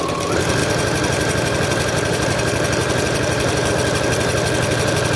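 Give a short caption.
Electric sewing machine stitching a lightning bolt stretch stitch through double brushed poly knit.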